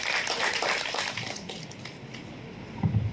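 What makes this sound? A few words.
applause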